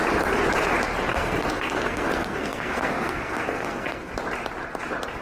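Audience applauding, loudest at the start and gradually dying down, with single claps standing out as it thins near the end.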